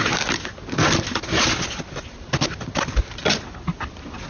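Scissors slicing through the packing tape on a cardboard shipping box, then the cardboard flaps pulled open: a string of short scrapes and sharp clicks.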